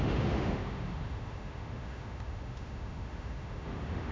青岐, Lieyu Township - sound of the waves
Sound of the waves
Zoom H2n MS +XY